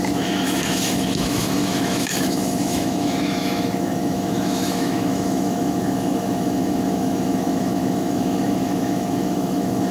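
Steady low electrical hum with several fixed tones, and a few faint short clicks about a half, one, and two seconds in.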